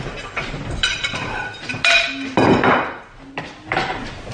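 Stoneware plates being set down on a wooden table and metal forks laid on them: a run of clinks and clattering knocks, the loudest a few in quick succession a little past halfway.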